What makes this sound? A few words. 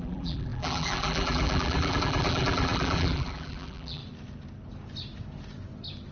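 car starter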